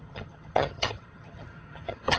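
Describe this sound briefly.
Irregular clicks and knocks, about a dozen, as a loosened clutch master cylinder is wiggled and pulled out of its mounting with its hose still attached, its fittings and nearby lines knocking together.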